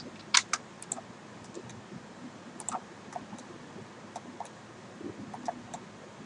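Scattered clicks of a computer keyboard and mouse, a cluster of louder ones in the first second and sparser, fainter ones after, over faint room hiss.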